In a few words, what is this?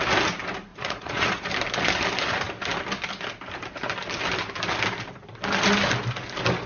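plastic bag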